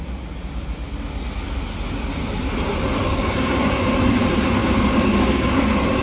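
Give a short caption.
Sydney Trains Waratah Series 2 electric multiple unit approaching and passing on the suburban line.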